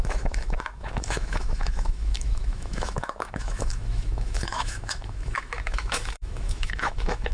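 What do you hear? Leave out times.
Close-up eating sounds: a person biting and chewing spoonfuls of whipped-cream cake, many small mouth clicks and smacks in quick succession.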